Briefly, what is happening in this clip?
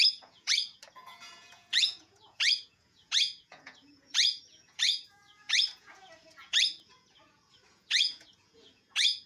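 Green parakeet calling.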